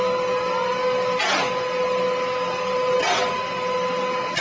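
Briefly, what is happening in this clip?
Desktop printer printing: a steady motor whine broken by three sharp clacks from the paper-feed mechanism.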